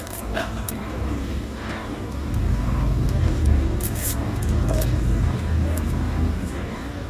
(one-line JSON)
{"title": "Berlin, Möbel Olfe - möbel olfe, friday night", "date": "2009-05-29 22:00:00", "description": "29.05.2009 vor dem club möbel olfe, frau klebt plakate, folklore-band probt im hintergrund\nin front of pub möbel olfe, woman sticks a bill, folk band rehearsal in the background", "latitude": "52.50", "longitude": "13.42", "altitude": "40", "timezone": "Europe/Berlin"}